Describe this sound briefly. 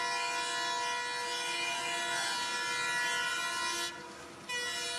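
Diesel locomotive 13607 sounding its horn in long, loud blasts.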